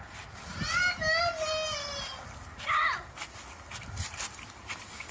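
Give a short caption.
Children's voices at a playground, faint and indistinct.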